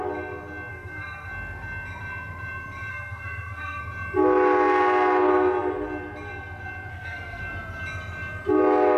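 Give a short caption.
Approaching Amtrak passenger train, a steady low rumble.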